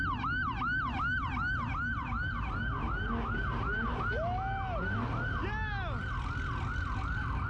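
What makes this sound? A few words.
siren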